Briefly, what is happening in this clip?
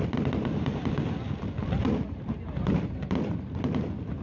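Aerial fireworks going off: sharp pops and crackles in quick, irregular clusters.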